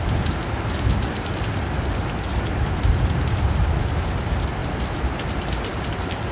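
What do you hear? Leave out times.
Steady rain falling on pavement, a dense patter of drops.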